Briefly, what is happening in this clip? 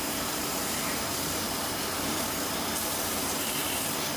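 Wood lathe spinning a turned wooden spindle while sandpaper is held against it by hand: a loud, even sanding hiss over the steady hum of the lathe motor.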